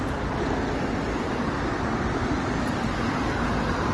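Steady rush of road traffic from passing vehicles.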